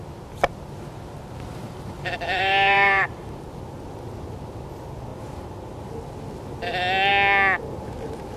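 A hand-held deer bleat can call, tipped over twice to give two drawn-out bleats imitating a deer, each about a second long, the first a few seconds in and the second near the end. A single sharp click comes just before the first bleat.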